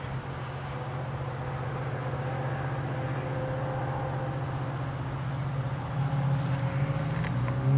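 Diesel locomotive engine drone from an approaching train: a steady low rumble that grows slowly louder, with a brief louder swell near the end.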